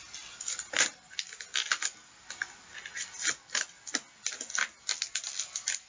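Stiff plastic toy packaging crackling and clicking irregularly as it is cut and pried out of a cardboard box.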